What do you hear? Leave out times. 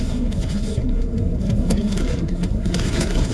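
Paper takeout bag rustling and crinkling in short bursts as a hand rummages inside it, over a steady low hum inside the parked car.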